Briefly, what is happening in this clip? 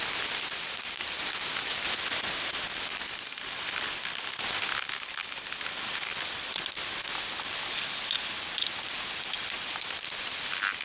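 Ground beef sizzling as it browns in a cast-iron skillet: a steady hiss with scattered crackles and spatters, and a few light clicks from a wooden spatula breaking up the meat.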